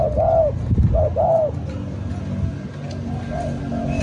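Spotted dove cooing: repeated arching coos in short groups, loud in the first two seconds and fainter near the end. The bird is a freshly caged decoy, already calling. A low thump comes about a second in.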